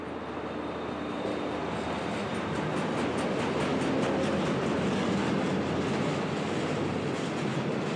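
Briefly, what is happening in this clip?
Diesel locomotive passing at the head of a freight train of loaded double-deck car-carrier wagons.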